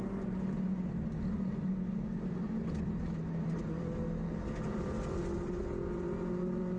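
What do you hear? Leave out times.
Rally car engine heard from inside the cabin, driven hard.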